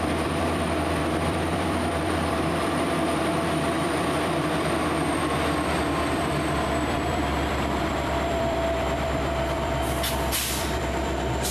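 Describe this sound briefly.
Passenger train slowing.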